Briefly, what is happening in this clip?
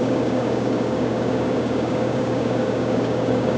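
Atlas 618 lathe running steadily, a constant hum from its motor and orange round-belt drive.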